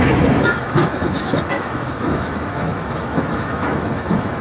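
Passenger train rumbling along with a few clanks, heard from the guard's van door. About a second in, this drops to a quieter, steady rumble with scattered small clicks as the train stands or creeps at a platform.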